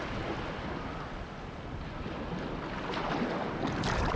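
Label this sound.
ocean waves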